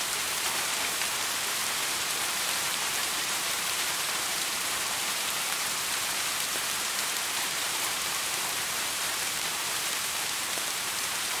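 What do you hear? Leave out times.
Steady rain falling, an even hiss throughout.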